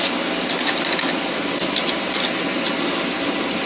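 Computer keyboard being typed on: a scattered handful of faint keystrokes at an uneven pace over faint steady background noise.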